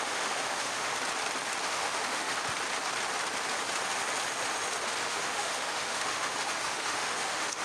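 Steady, loud rain falling.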